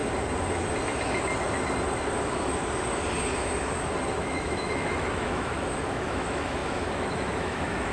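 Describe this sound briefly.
Steady jet engine noise from an arriving Airbus A321-200 airliner, holding an even level throughout.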